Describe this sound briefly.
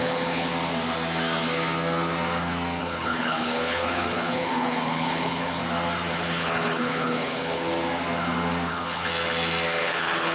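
A 48 V, 400 W DC spindle motor on a small CNC router running at about 5,000 RPM under PWM speed control, a steady hum with a thin high whine from the 5 kHz drive signal.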